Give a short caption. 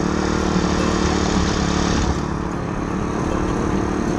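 Small petrol mini tiller's engine running steadily as its tines work the soil of a path.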